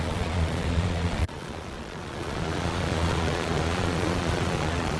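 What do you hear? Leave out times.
Rushing water of a mountain-stream waterfall pouring into a rock pool: a loud, steady, even rush.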